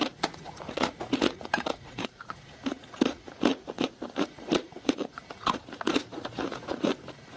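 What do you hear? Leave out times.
Close-up crunching bites and chewing of dry, crumbly chalk-like blocks.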